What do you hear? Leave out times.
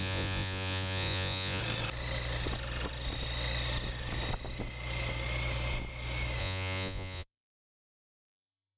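Boat engine idling with the high whine of a cordless power tool cutting into a bluefin tuna's head, the whine wavering in pitch as the tool is worked.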